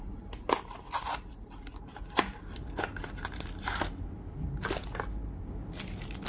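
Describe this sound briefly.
Hands crinkling and opening a small clear plastic bag holding a miniature figurine.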